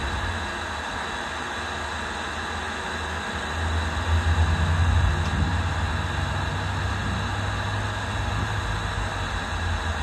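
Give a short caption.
Milwaukee M18BHG-0 18V cordless heat gun running steadily, its fan making an even whir and rush of air with a faint steady whine.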